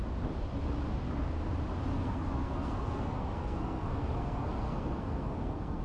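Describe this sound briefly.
Road traffic passing.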